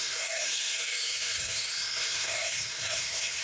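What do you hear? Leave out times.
Electric angle grinder running at speed as its disc grinds a wooden knife handle, its whine sagging in pitch each time the disc bites into the wood.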